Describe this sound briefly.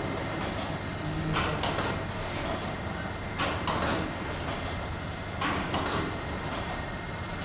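Mono carton packing machine running.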